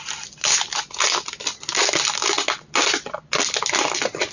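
Foil Pokémon booster-pack wrapper crinkling and crackling in the hands as it is torn open and peeled off the cards, in irregular bursts.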